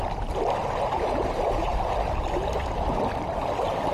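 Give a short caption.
Small waves lapping and splashing against a rocky, stony shoreline: a continuous, uneven wash broken by irregular small splashes.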